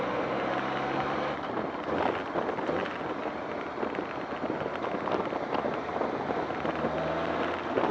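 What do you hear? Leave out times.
BMW K1200R Sport's inline-four engine on the move, revving up and easing off several times.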